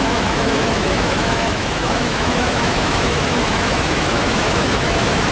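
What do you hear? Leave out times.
Steady loud hiss, with faint voices of a crowd of devotees murmuring beneath it.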